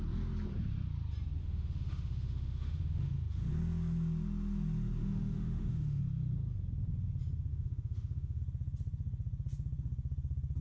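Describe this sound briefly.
Motor scooter engine running under way at low speed, its pitch rising and falling several times as the rider speeds up and eases off. The scooter has an aftermarket exhaust pipe.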